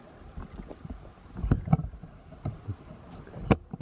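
Footsteps on a dirt forest trail mixed with camera-handling bumps: irregular thumps, a cluster of them about halfway through and the sharpest knock near the end.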